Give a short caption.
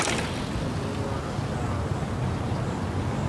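Bicycle rattling briefly.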